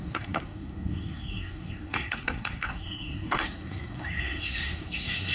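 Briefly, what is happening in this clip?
Small birds repeatedly giving short, high chirps.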